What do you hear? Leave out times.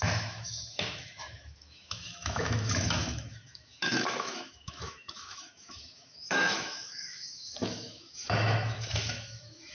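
Steel dishes knocking and scraping against a stainless-steel mixer-grinder jar as chopped vegetables, leaves and sugar are tipped into it: a series of separate clatters with short pauses between them.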